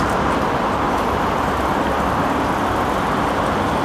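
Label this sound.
road traffic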